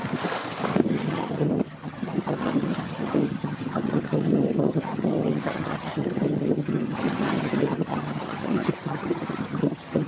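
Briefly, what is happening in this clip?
Wind buffeting the microphone in uneven gusts, over water rushing and splashing along the plastic hull of a WindRider 16 trimaran under sail.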